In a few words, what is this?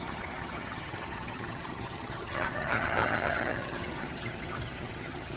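animal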